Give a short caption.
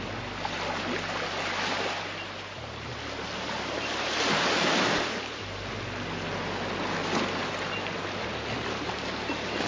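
Small waves breaking and washing up a sandy, rocky shore, the wash swelling and easing.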